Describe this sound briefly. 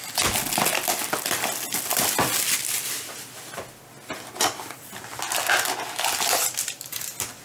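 Crinkling and tearing of trading-card packs and cardboard box packaging being handled and opened, in scattered bursts of rustling with small clicks.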